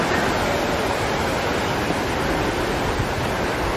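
Steady rushing noise of tsunami floodwater spreading over the ground.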